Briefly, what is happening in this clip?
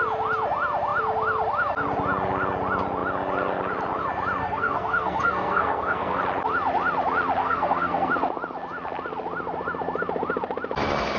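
Emergency vehicle siren in a fast yelp.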